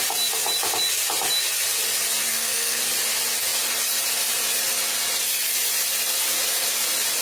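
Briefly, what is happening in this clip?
Marinated chicken pieces sizzling as they go into oil at medium heat in a nonstick frying pan.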